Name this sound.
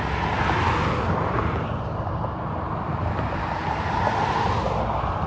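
electric locomotive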